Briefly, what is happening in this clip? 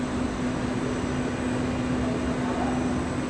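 Steady hum of factory machinery: one constant low tone over a continuous rumble, with no rhythm or breaks.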